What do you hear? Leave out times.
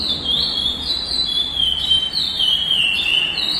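Caged curió (chestnut-bellied seed-finch) singing.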